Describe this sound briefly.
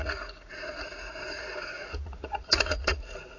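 Handling noise right at the microphone: scraping and rubbing.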